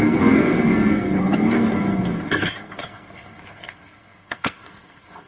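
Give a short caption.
Blacksmith's hammer forging a red-hot piece of steel on an anvil, an old hammer head being drawn into an adze.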